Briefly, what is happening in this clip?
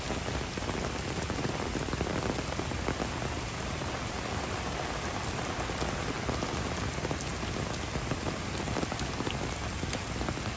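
Heavy rain pouring steadily onto wet paving and leafy tropical plants, an even, dense hiss.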